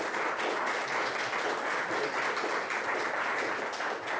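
Audience applauding: dense, steady clapping that eases slightly near the end.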